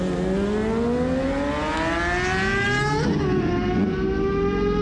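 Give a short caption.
Sport motorcycle engines at a drag strip.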